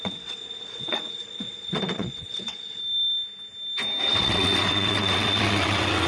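Case backhoe loader's diesel engine being started: a steady high-pitched warning tone and a few knocks in the cab, then about halfway through the engine fires up and settles into a steady idle, and the tone stops soon after.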